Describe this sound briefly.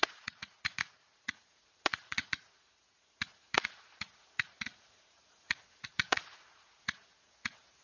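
Bubble Blaster Roman candle firing shot after shot.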